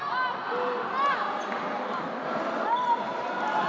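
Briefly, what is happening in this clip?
Volleyball rally in a large indoor hall: ball hits and court knocks under players' and spectators' shouts and calls.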